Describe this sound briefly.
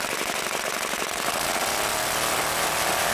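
OS FS-120 Surpass four-stroke glow engine swinging a 15x8 propeller on a test stand.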